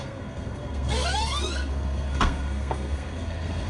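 Street traffic: a steady low engine rumble, with a sound rising steeply in pitch about a second in and two sharp clicks in the middle.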